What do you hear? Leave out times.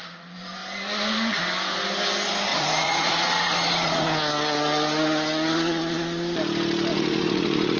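Rally car engines accelerating hard past at full throttle, the engine note rising and falling through gear changes.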